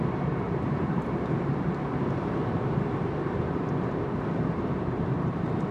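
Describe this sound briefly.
Steady road and engine noise of a car at highway speed, heard from inside the cabin: an even, low rumble with no distinct events.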